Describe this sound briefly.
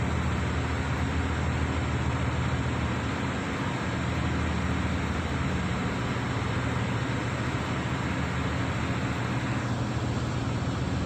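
Steady hum of a ship's running diesel generators and engine-room machinery: several low held tones under an even hiss.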